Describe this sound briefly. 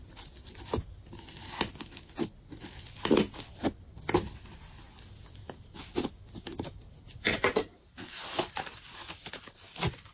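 Hands stretching, pulling and pressing slime: irregular sticky crackles, pops and tearing sounds, with a couple of brief pauses.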